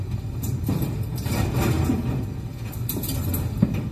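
Clothes hangers clicking and garments rustling as a wardrobe closet is rummaged through, with scattered short knocks over a low steady rumble.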